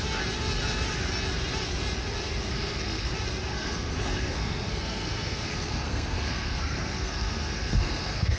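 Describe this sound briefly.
Quadcopter drone's propellers buzzing steadily as it climbs.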